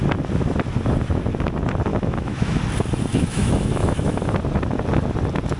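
Wind rushing over the microphone of a racing cyclist's camera at speed: a steady low rumble with many short light ticks scattered through it.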